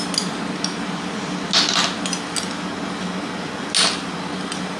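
Ice cubes being scooped with a metal spoon and dropped into a plastic container: a few sharp clinks, a pair just under two seconds in and a louder one about four seconds in, over a steady low hum.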